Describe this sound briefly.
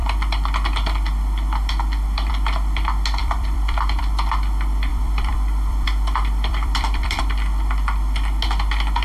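Computer keyboard being typed on: irregular runs of key clicks with short pauses, over a steady low hum.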